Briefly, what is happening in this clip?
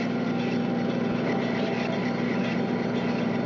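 Steady motor noise from an underwater net-cleaning rig at work.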